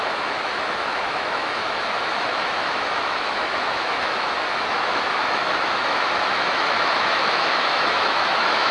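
Steady, even hiss from a trail camera's microphone, with no distinct events, slowly getting a little louder.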